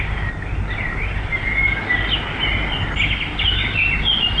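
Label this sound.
bird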